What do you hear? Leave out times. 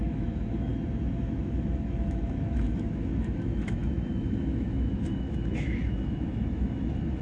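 Steady airliner cabin noise during descent: an even, deep rumble of engines and airflow.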